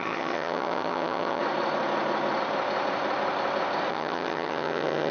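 Caterpillar diesel engine of the unloader's power unit cranking briefly on its starter and catching about half a second in, then running steadily. Near the end its speed begins to rise.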